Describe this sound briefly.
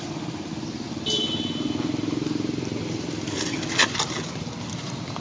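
Dry leaf litter crackling now and then as macaques move and shift on the forest floor, over a steady low drone.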